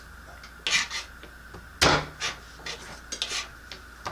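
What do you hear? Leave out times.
Chef's knife knocking on a plastic cutting board as garlic cloves are crushed and cut.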